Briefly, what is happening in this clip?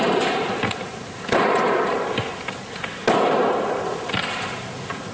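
A hammer striking metal.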